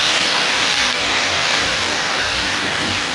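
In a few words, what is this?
frying oil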